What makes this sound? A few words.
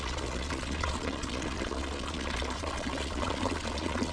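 fountain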